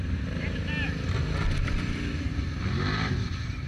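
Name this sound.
ATV engine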